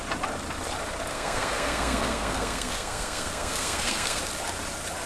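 Land Rover Discovery 3 driving off-road across a grassy meadow, its engine a steady low rumble, with wind buffeting the microphone.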